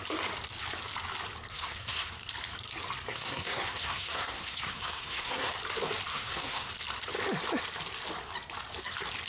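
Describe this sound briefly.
Garden hose stream spraying and splashing steadily, with scattered sharper splashes as a dog bites at the water and splashes in a kiddie pool.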